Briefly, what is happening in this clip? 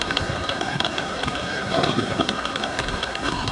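A horse loping on soft dirt: dull hoofbeats under a dense patter of small clicks.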